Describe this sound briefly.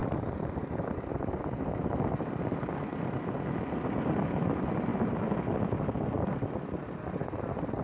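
A road vehicle driving along, heard from on board: a steady engine rumble mixed with road and wind noise, with no clear changes.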